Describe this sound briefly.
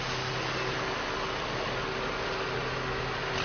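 Heavy diesel show trucks driving past one after another on loud open exhausts.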